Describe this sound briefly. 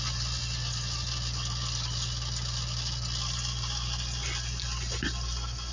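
Small desk fan running with a steady whir and low hum, with a couple of faint clicks.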